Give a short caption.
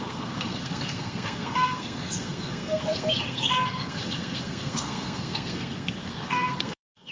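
Outdoor ambience: many short, scattered animal calls and chirps over a steady low background noise.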